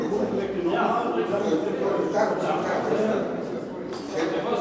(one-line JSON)
{"title": "Wuppertal-Ronsdorf, Deutschland - Rail Station", "date": "2012-07-26 18:15:00", "description": "»Rail Station« am Bahnhof Wuppertal-Ronsdorf", "latitude": "51.23", "longitude": "7.22", "altitude": "298", "timezone": "Europe/Berlin"}